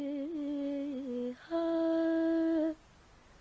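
A woman's voice sings long, wordless held notes. The first note wavers a little and dips in pitch about a second in. After a short break comes a slightly higher, steady note that stops about two and a half seconds in.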